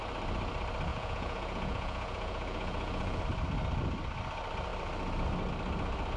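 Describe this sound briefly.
The 330 hp Cummins ISL inline-six diesel of a 2007 Autocar garbage truck running steadily while the McNeilus front-loader arms are worked by its hydraulics.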